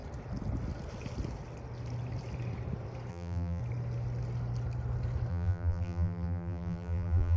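Low, steady engine drone of a passing bulk carrier carrying across the water, strongest in the second half, with wind rumbling on the microphone.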